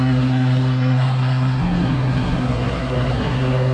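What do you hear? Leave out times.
Zero-turn lawn mower engine running steadily while mowing, a deep, even hum that holds throughout.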